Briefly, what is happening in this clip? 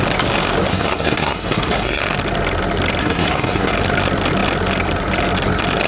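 Boat engine idling steadily, with scattered knocks and clatter from handling the line and catch in the boat.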